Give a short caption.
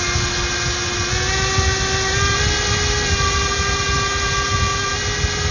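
iFlight XING X2207 2750KV brushless motor spinning a Gemfan 5149 propeller on a thrust test stand: a steady whine that steps up in pitch a few times as the throttle is turned up.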